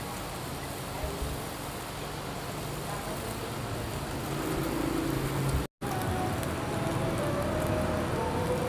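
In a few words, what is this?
grill sizzling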